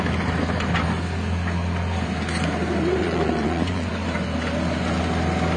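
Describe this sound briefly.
Kobelco SK120-1 hydraulic excavator's diesel engine running steadily under working load as the arm digs and swings, its pitch rising and falling with the hydraulic demand.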